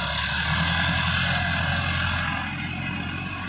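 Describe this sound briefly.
Tractor diesel engine running steadily under load while pulling a disc harrow through ploughed soil, heard from a distance.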